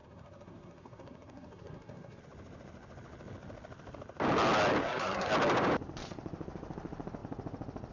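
Light helicopter's rotor blades beating, growing louder as it comes in low, then a very loud rush for about a second and a half as it passes right over the camera, cut off abruptly. After that the rotor beat goes on steadily, heard from aboard the helicopter.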